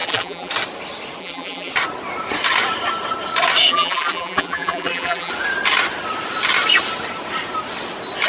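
Camera shutter firing in sharp clicks, often doubled, at irregular intervals about once a second, over faint, thin bird calls.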